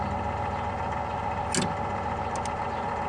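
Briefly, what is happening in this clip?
Steady hum of a running 1961 Zenith Space Command tube TV chassis.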